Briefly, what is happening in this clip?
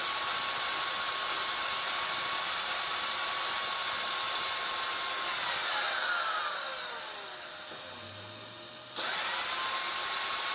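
Angle grinder grinding the teeth off a steel gear that a cordless drill spins as an improvised lathe: a steady motor whine over a harsh grinding hiss.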